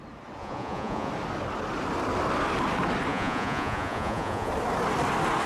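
Road traffic passing close by on a highway: tyre and engine noise that builds over about two seconds and then holds loud and steady.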